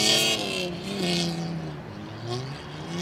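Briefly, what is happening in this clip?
Mercedes-Benz Ponton sedan's engine revving hard under wheelspin.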